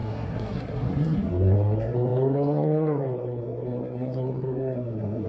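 A car engine on the street accelerates: its pitch rises from about a second in, peaks near three seconds, then eases off, over a steady low traffic rumble.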